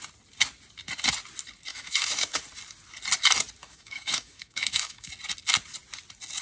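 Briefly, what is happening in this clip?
Dry, papery outer skins and dead roots of an amaryllis bulb being torn and scraped away with a kitchen knife, a long run of short irregular rasps and crackles.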